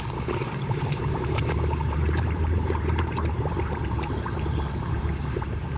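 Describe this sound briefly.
A hot investment-casting flask quenched in a bucket of water: hissing as the water boils against the hot investment plaster.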